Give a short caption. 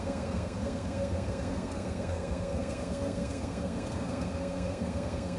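Safety matches struck on the box several times, short scratchy strikes over a steady machine hum with a held mid-pitched tone from the running log boiler's fan.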